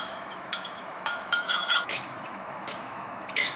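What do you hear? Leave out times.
Chopsticks beating eggs in a glass bowl.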